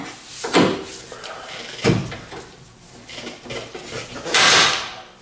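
Plastic push-pin fasteners being pried out of a plastic radiator shield with a pry tool: a few separate clicks and knocks, then a longer scraping crackle near the end, followed by a sharp snap.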